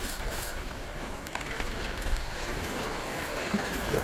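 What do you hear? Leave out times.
Small waves washing and splashing among the rocks of a boulder jetty: a steady rushing hiss of moving water.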